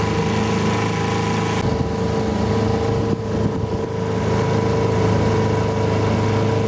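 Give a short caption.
Small boat's outboard motor running steadily.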